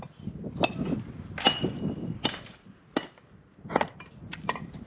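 Stones knocking and clinking against each other as they are picked up and set onto a dry-stone wall: about eight sharp knocks at uneven gaps, one ringing briefly.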